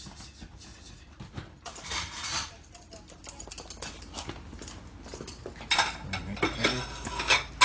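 Two toy poodles scuffling in play, with scattered clicks and clatter that turn into a run of sharp, loud clicks from about five and a half seconds in.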